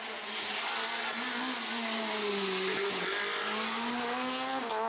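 Peugeot 206 rally car passing at speed on a tarmac stage, engine held at high revs, with the pitch dipping briefly about three seconds in and climbing again, over loud tyre and road noise.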